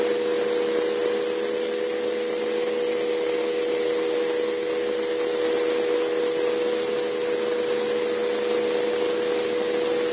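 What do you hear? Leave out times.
JetCat PTH-2 kerosene turboshaft turbine and drive of a Vario Alouette II model helicopter running steadily in flight, heard from a camera mounted on the helicopter: a steady hum of several close tones over a broad even hiss.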